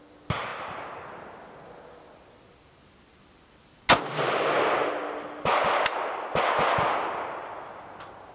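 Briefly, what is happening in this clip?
Single shots from a Zastava ZPAP M70 AK-pattern rifle in 7.62×39, fired one at a time at an irregular pace. Each sharp crack trails off in a long echo.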